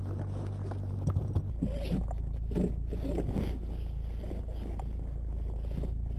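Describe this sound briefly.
Veloped walker's frame and wheels scraping and knocking against packed snow and a car's rear bumper as it is handled at the car's boot, with irregular clatters throughout.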